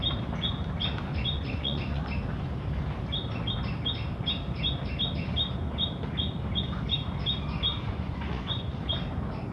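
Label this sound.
bird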